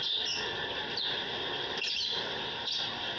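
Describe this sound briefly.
Aviary of lovebirds and other small cage birds chattering: a dense, continuous mix of many overlapping high-pitched chirps and squawks.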